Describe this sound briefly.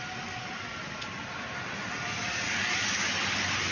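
Busy road traffic with motorcycles and scooters passing close by: engines running and tyre noise in a steady wash.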